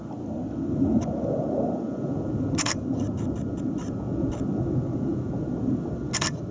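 Distant jet-aircraft rumble, low and wavering. A sharp click from handling the camera comes about two and a half seconds in, then a run of softer ticks, then another sharp click near the end.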